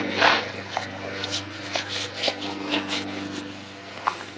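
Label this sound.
engine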